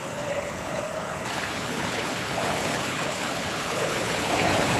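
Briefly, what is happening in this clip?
Destemmed red grape berries pouring from a tipped stainless-steel bin and sliding down a metal chute into a vat.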